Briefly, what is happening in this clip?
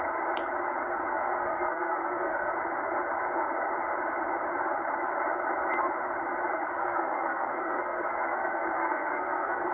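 Tecsun H-501X shortwave receiver in upper-sideband mode giving out steady, narrow-band static while it is tuned across the aeronautical band, with no clear signal coming through.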